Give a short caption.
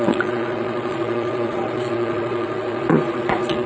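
Steady low hum of the room.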